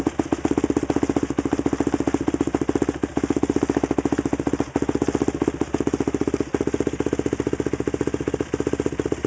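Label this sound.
ATV engine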